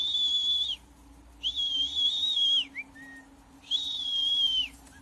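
Three long, steady, high whistles, each about a second long: a falconer's recall whistle calling a trained golden eagle to the glove.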